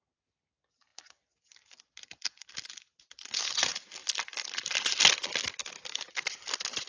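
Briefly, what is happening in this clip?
Foil wrapper of a Panini Prizm trading card pack being torn open and crinkled.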